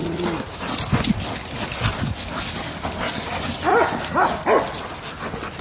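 Rottweiler puppies yipping as they bite and tug at a bite sleeve, with three quick high yips in a row about three and a half seconds in.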